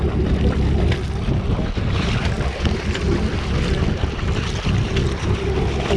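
Wind buffeting the microphone on a boat on open water, a heavy steady rumble with the wash of water and a few small knocks.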